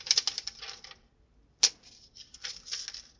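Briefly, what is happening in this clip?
HP 530 laptop keyboard being pressed and worked loose from its glued-on protective sheet: bursts of rapid plastic clicking and crackling.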